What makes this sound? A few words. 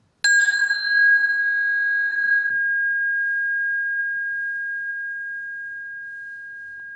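bell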